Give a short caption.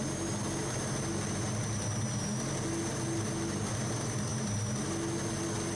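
Chevrolet Opala engine running steadily, with a thin high whistle wavering above it.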